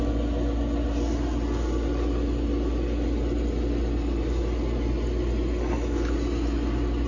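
Steady low mechanical hum of pool equipment running, a motor drone with a few steady tones in it. A brief louder rush comes just before the end.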